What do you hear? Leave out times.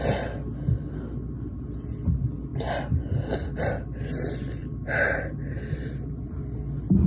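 A person gasping and breathing hard in short, hissing breaths through the mouth from the burn of very hot sauce.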